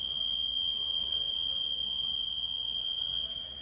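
Basketball scoreboard buzzer sounding one long, steady, high-pitched tone that drops in level near the end, over low murmur in the hall.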